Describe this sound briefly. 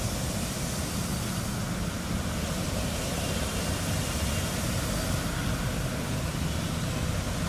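Steady wash of traffic noise and water on a flooded road as vehicles drive through standing water.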